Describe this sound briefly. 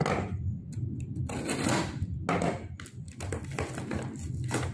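Brown packing tape and wrapping being peeled and torn by hand from a cardboard parcel, in a series of short, irregular rips.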